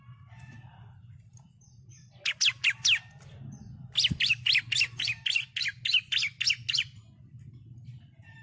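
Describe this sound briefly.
Bar-winged prinia (ciblek) singing: repeated bursts of rapid, evenly spaced high notes.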